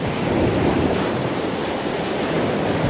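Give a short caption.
Wind gusting across the microphone.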